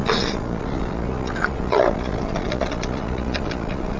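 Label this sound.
liquid pouring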